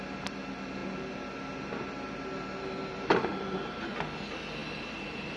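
Diode laser hair removal machine running with a steady hum. One sharp knock comes about three seconds in, with a few lighter clicks around it, as the plastic handpiece is handled at its holder.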